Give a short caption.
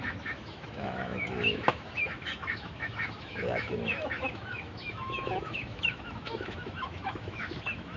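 A flock of ducks, Muscovy ducks and chickens in a poultry pen, making scattered short calls throughout.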